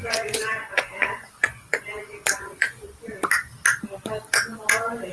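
About a dozen sharp clicks or snaps, irregularly spaced and often in close pairs, with a soft voice humming or murmuring between them.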